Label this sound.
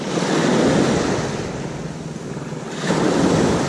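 ocean waves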